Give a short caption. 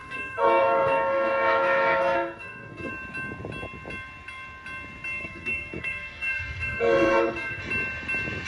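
Amtrak passenger train sounding its multi-chime locomotive horn for a grade crossing.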